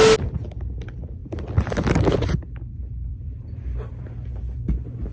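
Rustling, crunching handling noise as a phone camera is moved and set in place among clothes, with a louder burst of rustling one and a half seconds in and faint knocks after. It opens with a short loud hiss carrying a steady tone.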